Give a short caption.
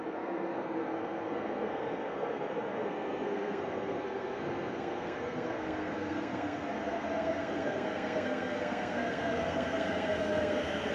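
Subway train approaching through the tunnel, growing steadily louder, with slow falling whines.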